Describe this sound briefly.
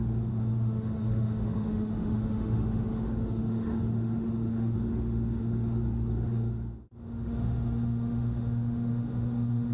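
Cabin noise of a Boeing 717 landing, its rear-mounted Rolls-Royce BR715 engines running with a steady low hum and a faint high whine that slowly rises and falls.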